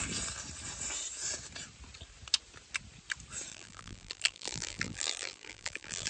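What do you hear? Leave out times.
Close-up eating sounds: chewing and lip-smacking, with many small clicks and cracks as cooked crab shells are broken apart by hand.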